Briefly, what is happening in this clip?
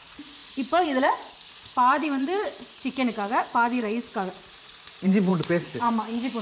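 Sliced onions frying in hot oil in an aluminium kadai, stirred with a spatula. Over the frying come repeated pitched, wavering sounds, louder than the frying itself.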